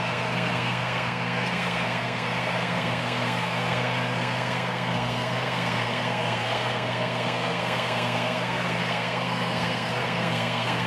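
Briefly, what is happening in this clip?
International 5088 tractor's turbocharged six-cylinder diesel running steadily while pulling a New Holland FP230 forage harvester that is chopping soybean straw and blowing it into the wagon. A constant low engine note sits under an even rushing noise from the harvester.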